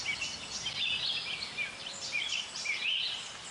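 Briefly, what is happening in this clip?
Many birds singing and chirping together, a dense chorus of short high notes and quick trills.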